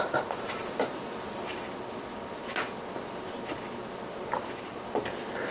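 A short, loud, noisy burst right at the start, then about six sharp clicks at irregular intervals, the clearest about two and a half seconds in.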